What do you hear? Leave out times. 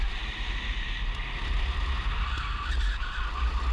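Racing kart's engine running hard at speed, heard close from on board with a heavy low rumble of wind and vibration.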